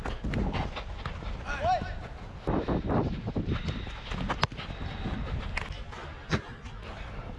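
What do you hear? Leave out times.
Players shouting to each other during a football match, heard from a camera strapped to a running player's head, over footfalls and a low wind rumble on the microphone.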